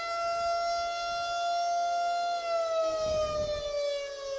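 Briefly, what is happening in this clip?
Federal Signal 2001-130 electromechanical rotating outdoor warning siren sounding a wail: its tone climbs quickly, holds.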